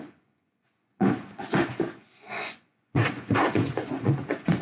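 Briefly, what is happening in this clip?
Plastic wrapping crinkling and a cardboard box rustling in irregular bursts as a plastic-bagged jersey is handled and pulled from its box. The bursts cut off abruptly into dead silence between them.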